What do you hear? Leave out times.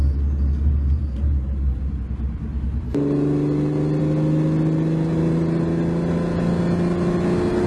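Car engine started with the ignition key and running with a loud low rumble, its pitch rising and falling with a few blips of the throttle. After a sudden change, the car accelerates.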